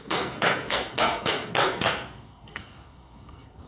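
A quick run of about seven sharp hand slaps, roughly three a second, stopping about two seconds in.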